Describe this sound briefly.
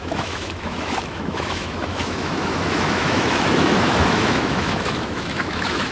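Ocean surf washing up the beach.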